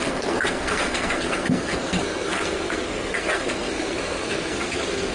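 Shower running: a steady hiss of water spraying down in a small shower stall, with scattered clicks and taps through it.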